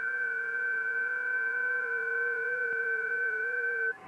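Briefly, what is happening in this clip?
FT8 digital-mode signals heard through a ham radio receiver on 20 metres: several faint whistling tones at different pitches, each hopping in small pitch steps.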